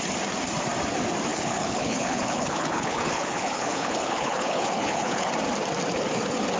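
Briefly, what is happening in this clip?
An engine running steadily, with its level dipping briefly a few times.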